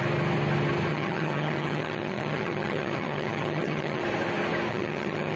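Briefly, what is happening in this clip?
Steady machine hum: a constant mid-pitched tone over an even hiss.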